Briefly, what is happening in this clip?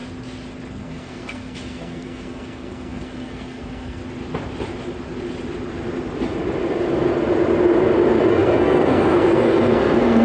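Belgian MS96 electric multiple unit passing close by at a level crossing.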